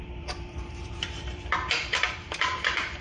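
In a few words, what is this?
recoil starter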